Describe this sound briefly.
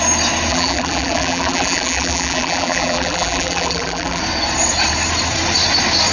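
Shantui SD16F crawler dozer's diesel engine running steadily under load as it pushes rubble, with clanking and intermittent high-pitched squeals from its steel track undercarriage.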